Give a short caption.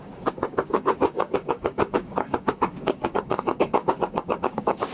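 Silicone push-pop bubbles on a large pop-it board, pressed by fingers one after another.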